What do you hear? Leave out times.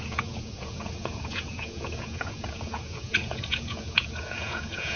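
Close-up chewing of rice and aubergine curry eaten by hand, with many short, irregular wet clicks of the mouth. Fingers mix rice on a steel plate between bites.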